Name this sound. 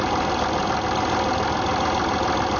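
tractor engine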